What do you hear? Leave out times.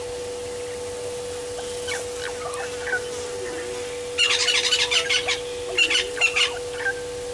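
Brown-headed parrots calling: a few faint chirps.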